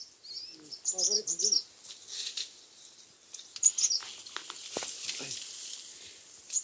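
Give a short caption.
Thin bamboo stalks rustling and knocking together, with scattered snaps and cracks, as someone pushes through a bamboo thicket and handles the stalks. A bird chirps briefly a few times in short high calls.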